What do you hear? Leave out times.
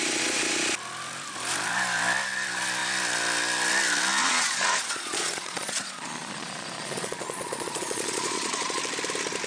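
A GasGas trial motorcycle's engine revving up and down in repeated blips of throttle as the bike is ridden over rocks, its pitch rising and falling again and again.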